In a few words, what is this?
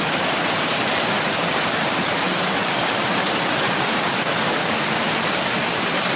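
rain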